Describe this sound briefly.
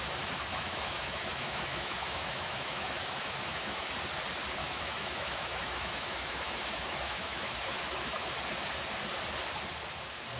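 Small rocky stream running over stones.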